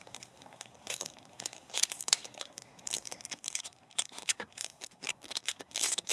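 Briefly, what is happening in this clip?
Plastic packaging crinkling and tearing in irregular crackles and snaps as it is pulled off a potted plant's pot and soil.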